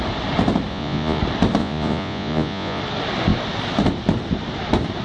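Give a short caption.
Aerial fireworks display: a rapid barrage of shell bursts going off one after another, with crackling and hissing from the burning stars between them.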